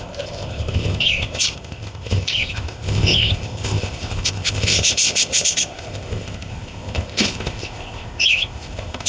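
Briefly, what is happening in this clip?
Budgerigars chirping: short, sharp calls recurring irregularly, sometimes in quick clusters, over a low background rumble.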